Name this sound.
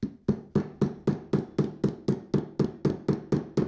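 mallet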